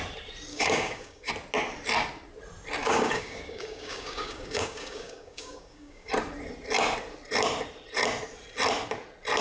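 Fabric scissors snipping through several layers of quilted cloth and lining: a run of sharp snips at an uneven pace, about one or two a second, with a short lull in the middle.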